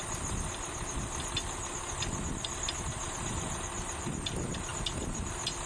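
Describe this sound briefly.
Heavy diesel truck engine running steadily.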